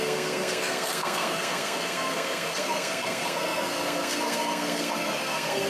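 Electric handheld massager motor running, its hum stepping in pitch now and then, with a few light clicks.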